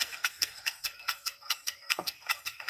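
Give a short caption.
Homemade single-cylinder steam engine with a saw-blade flywheel running.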